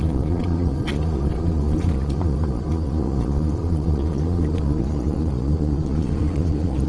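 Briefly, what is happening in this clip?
Small lake waves lapping and gurgling against shoreline rocks over a steady low rumble of wind.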